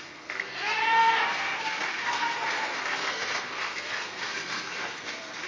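Audience applauding, with one person in the crowd giving a long drawn-out cheer about half a second in; the clapping then slowly dies away.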